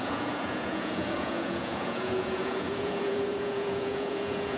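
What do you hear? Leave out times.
Longdiao LD-M1313A CNC router spindle cutting through a sheet: a loud, steady whirring cut noise.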